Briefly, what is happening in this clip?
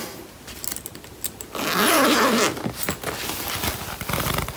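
A fabric backpack being rummaged through by hand: irregular bursts of rustling and scraping of the bag's material and crinkling of a chocolate bar's plastic wrapper, with a few sharp knocks as a plastic bottle is pulled out.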